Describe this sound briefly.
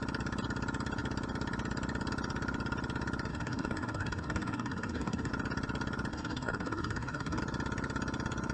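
A fishing boat's engine running steadily under way, with a fast, even pulsing beat and no change in speed.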